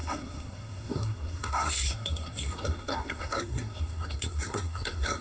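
Metal fork clinking and scraping on a ceramic plate while gathering noodles: a scatter of faint small clicks, with a louder scrape about one and a half seconds in.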